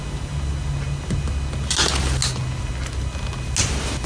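Fingers and fingernails pressing a sticker strip down onto a paper planner page, giving a few sharp clicks: two about two seconds in, half a second apart, and one near the end.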